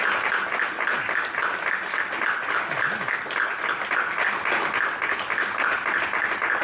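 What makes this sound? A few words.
applause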